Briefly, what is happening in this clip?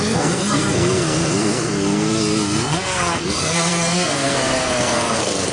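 Small two-stroke youth KTM dirt bikes running on a motocross track, their high buzzing engines revving up and dropping back again and again through gear changes and jumps, with more than one bike heard at once.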